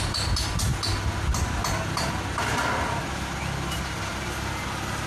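Hammer blows on the roof's metal solar-panel structure, quick regular strikes about three a second with a ringing top, slowing and stopping about two seconds in. A steady low rumble follows.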